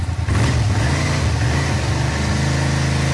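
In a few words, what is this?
motorcycle engine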